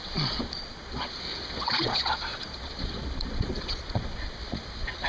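Water splashing against a kayak on choppy sea, with scattered light knocks and one sharper knock about two seconds in.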